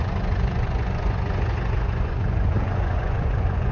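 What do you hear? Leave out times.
New Holland T7.225's 6.7-litre six-cylinder diesel engine idling steadily.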